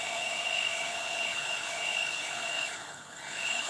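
Electric hand mixer running, its motor whining steadily as the beaters whisk egg, oil and sugar batter in a glass bowl. About three seconds in the pitch dips briefly and climbs back up.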